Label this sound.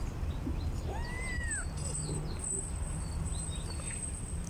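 kitten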